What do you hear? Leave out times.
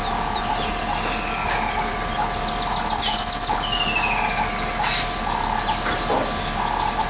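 Bush ambience.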